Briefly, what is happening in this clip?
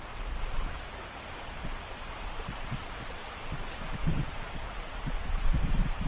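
Shallow creek flowing over rocks, a steady rush of water.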